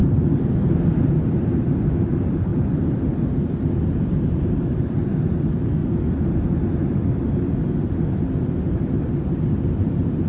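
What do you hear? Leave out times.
Cabin noise inside a jet airliner rolling down the runway after landing: a steady, loud low rumble of engines and wheels.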